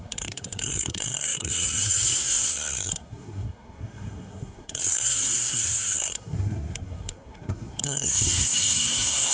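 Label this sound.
fishing reel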